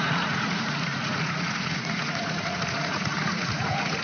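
Stand-up comedy audience laughing and applauding after a punchline: a steady wash of crowd noise.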